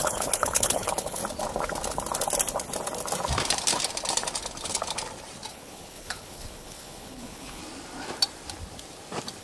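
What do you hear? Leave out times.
Water at a rolling boil in a steel pot hung over a campfire, bubbling and spitting, with small crackles from the burning wood.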